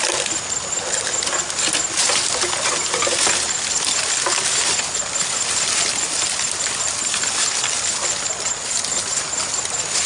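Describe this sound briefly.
Dry grass and dead leaves rustling and crackling as they are grabbed and pulled up by hand to gather tinder.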